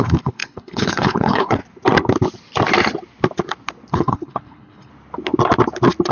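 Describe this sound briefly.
Irregular bursts of rustling and scraping close to the microphone, mixed with sharp clicks: handling noise from the camera being moved around the workbench.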